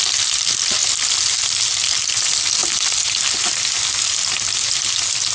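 Sliced potatoes frying hard in hot fat in a skillet, a steady dense sizzle full of fine crackles. A wooden spatula turning them scrapes and taps the pan now and then.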